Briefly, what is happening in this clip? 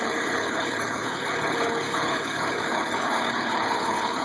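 International Cub tractor's small four-cylinder flathead engine running steadily while pulling its cultivators through the soil.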